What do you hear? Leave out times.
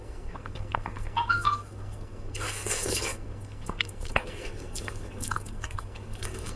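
Close-miked chewing of saucy fish.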